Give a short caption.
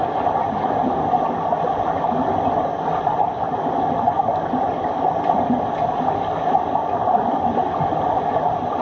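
Steady muffled underwater noise of a swimming pool heard from the pool floor, a constant water hiss with a few faint clicks.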